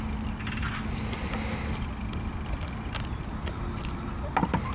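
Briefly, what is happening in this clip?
Chickens pecking mixed grain from a plastic tub.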